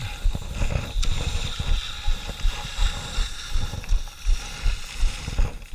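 Skis sliding and carving on groomed snow, an even hiss, with wind buffeting the microphone in irregular low thumps.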